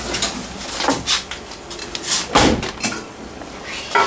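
Kitchen clatter of pots, dishes and a cupboard door while cat food is being cooked, a string of knocks and clicks with one sharp bang about two and a half seconds in.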